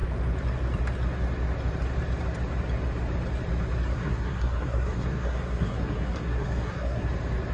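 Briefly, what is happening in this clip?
Vintage tractor engine idling steadily close by, with an even low, fast throb.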